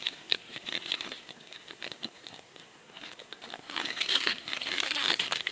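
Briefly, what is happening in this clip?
Close handling noise.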